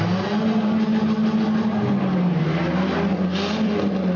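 Demolition derby cars' engines revving hard as the cars push against each other in mud, the pitch sagging and climbing again; a short hiss about three and a half seconds in.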